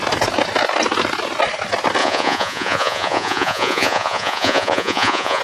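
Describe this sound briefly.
Wood campfire crackling, with many sharp pops and snaps, over a steady hiss of falling rain.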